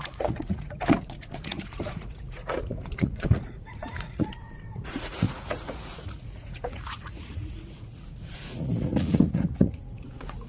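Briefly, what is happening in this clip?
Freshly caught tilapia flopping and slapping in shallow water in the bottom of a boat, with irregular knocks and splashes as they are handled into a plastic cooler.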